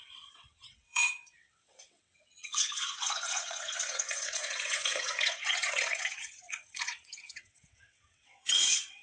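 Lemon sharbat poured from a steel bowl into a steel tumbler, running and splashing for about four seconds. A sharp clink of steel vessels comes before the pour and another near the end.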